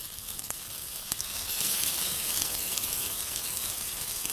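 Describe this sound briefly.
Masala-coated fish steaks shallow-frying in hot oil in a cast-iron pan.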